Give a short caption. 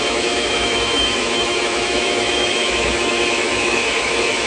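Electric stand mixer running steadily, its motor whirring with a constant whine as the beaters churn cream cheese and canned pumpkin into a spread.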